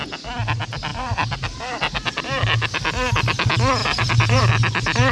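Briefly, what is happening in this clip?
Woolly-necked stork calling at close range.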